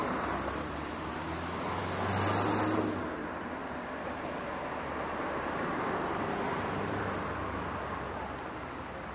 Fullmoon Nachtspaziergang Part II
Fullmoon on Istanbul, walking uphill through Fulya.